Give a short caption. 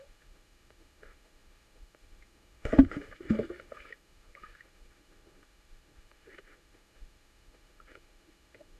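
Underwater sound picked up by a submerged camera.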